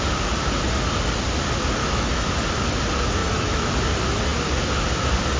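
Rain falling steadily: a dense, even hiss. A faint unbroken high tone runs underneath.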